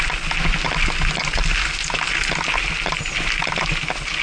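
Mountain bike riding over a loose-gravel track: tyres crunching on the stones and the bike rattling, a steady stream of small clicks and knocks with a few louder ones.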